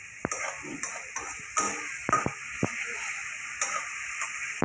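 Steel spatula stirring and scraping a frying onion-and-masala mixture in a steel kadai, with repeated sharp clicks as it knocks against the pan over a steady frying sizzle.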